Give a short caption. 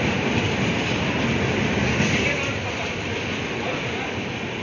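Janshatabdi Express passenger train pulling into the station, its coaches rolling past with wheels rumbling on the rails and a high squeal of braking wheels.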